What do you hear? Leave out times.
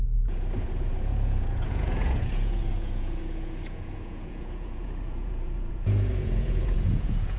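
A car running, with a deep, steady rumble of engine and road noise.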